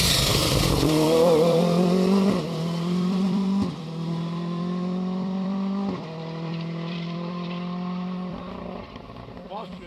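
Ford Fiesta R5 rally car passing close and accelerating hard away. The engine note climbs through each gear and drops sharply at several quick upshifts, then fades into the distance.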